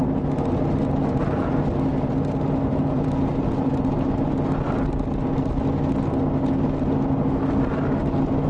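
Road and engine noise inside a moving car: a steady drone of tyres and engine with a constant low hum.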